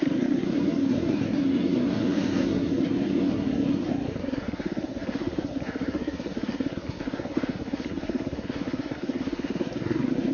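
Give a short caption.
KTM 500 EXC-F's single-cylinder four-stroke engine running steadily under way, with three rises in revs.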